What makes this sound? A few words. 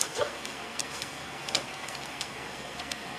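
doll joints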